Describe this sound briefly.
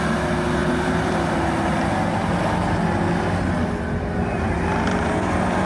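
Case TV450 compact track loader's diesel engine running at working speed while it grades dirt. Its whine dips briefly in pitch again and again as the machine works.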